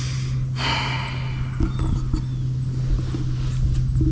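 Wind rumbling on the microphone over a steady low hum, with a brief hissing gust about a second in.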